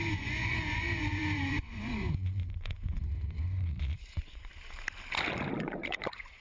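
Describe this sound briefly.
Zipline trolley running along the steel cable.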